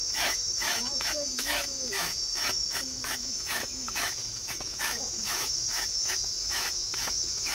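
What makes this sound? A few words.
knife scraping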